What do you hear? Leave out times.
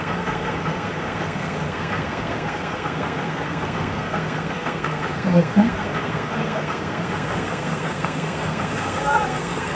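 Steady background hiss. A few brief, faint voice-like sounds rise above it now and then.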